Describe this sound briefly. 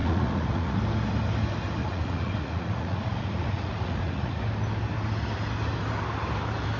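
Intermodal freight train rolling past at speed.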